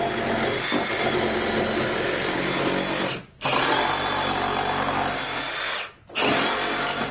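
Milwaukee FUEL cordless reciprocating saw (Sawzall) cutting through wooden framing lumber, running steadily and loud, stopping briefly twice, near the middle and again about two-thirds of the way in.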